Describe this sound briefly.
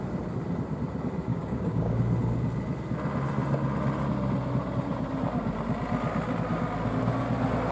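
Diesel engines of loaded Mitsubishi Canter trucks running under load as they crawl along a rough dirt track. The engine note changes abruptly a few times, from one truck to another.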